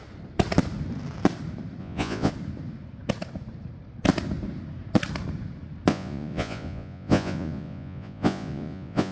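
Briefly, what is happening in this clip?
Aerial firework shells bursting overhead in a long string of sharp, echoing bangs.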